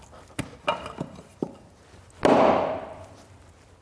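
A small hand-forged axe struck hard into a wooden chopping stump: a few light knocks, then one loud whack about two and a half seconds in that rings and fades. The blows test the freshly wedged head for looseness.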